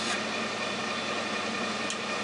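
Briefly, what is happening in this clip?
Metal lathe running with a twist drill in the tailstock boring into a spinning one-inch brass bar.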